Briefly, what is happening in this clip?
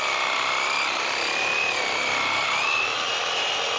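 Power saw cutting through a pig carcass's spine, running steadily with a whine that wavers a little in pitch.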